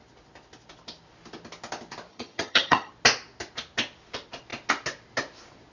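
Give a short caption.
Hands patting and slapping the face and neck to work in aftershave oil.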